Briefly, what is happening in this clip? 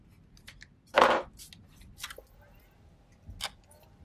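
Gloved hands handling a painted metal tin, with scattered clicks and taps.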